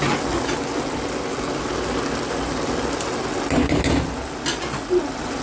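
Rice pulao bubbling steadily in a pot as its last water cooks off, with a quick cluster of sharp clicks from a slotted spatula knocking against the pot a little under four seconds in.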